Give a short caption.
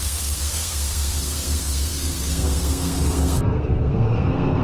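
Shower running.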